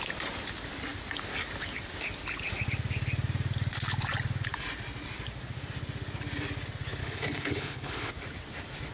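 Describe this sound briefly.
Bamboo poles and rope being handled while a bamboo bucket lift is rigged and worked by hand: irregular knocks and clicks, with some trickling water.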